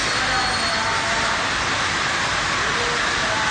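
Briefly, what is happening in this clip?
A steady din of many voices talking over one another, with no single voice standing out.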